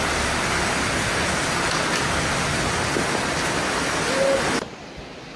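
Steady rain, an even hiss, which cuts off suddenly about five seconds in, leaving only quiet room tone.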